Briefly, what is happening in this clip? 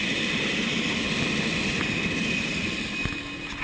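Helicopter running on the ground with its rotor turning.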